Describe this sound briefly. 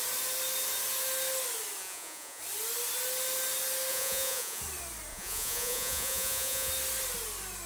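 Dulux Rapid Finish D500 handheld electric paint spray gun running in repeated trigger pulls.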